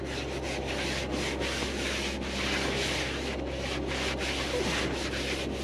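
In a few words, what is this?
scrub brush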